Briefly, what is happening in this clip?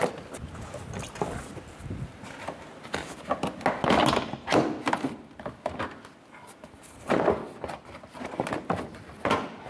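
Stiff plastic engine splash shield being handled and pushed up into place under a car, knocking and scraping against the body. The knocks come in irregular clusters.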